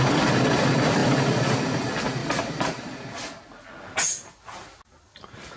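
Milling machine's indexable face mill cutting a metal plate, then the spindle is switched off under half a second in and runs down, the noise fading over about three seconds. A few light clicks follow, with one sharp click about four and a half seconds in.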